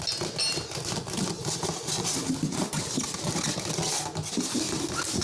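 Styrofoam packing inserts squeaking and rubbing against a stand mixer, with a steady run of small clicks and knocks, as the mixer is worked loose from its foam packaging.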